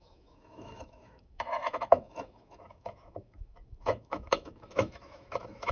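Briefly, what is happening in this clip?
A screwdriver scraping and clicking against a thin sheet-steel bowl, with sharp metal knocks and rubbing as the bowl is worked loose and lifted out of its oily metal cup.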